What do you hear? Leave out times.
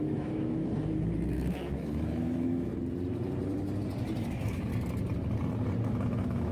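Several vintage race car engines running at low speed as the cars roll out one after another, revved now and then so the pitch keeps rising and falling, with a few short sharp blips among them.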